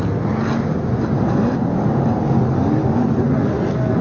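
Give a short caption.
A pack of BriSCA F1 stock cars' V8 engines running at racing speed, their pitch rising and falling as the drivers rev and lift.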